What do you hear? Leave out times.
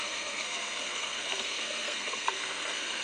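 Steady rain falling: an even hiss with scattered faint drop ticks.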